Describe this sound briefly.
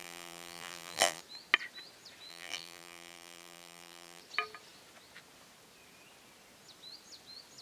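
Metal spoon scraping and crunching through snow.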